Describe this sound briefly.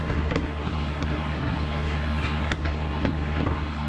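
Fireworks display: a dense, continuous run of sharp bangs and crackling bursts over a steady low rumble.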